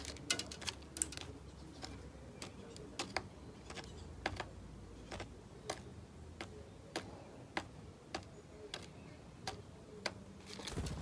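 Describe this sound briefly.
Eurasian blackbird pecking at seeds in a wooden bird feeder.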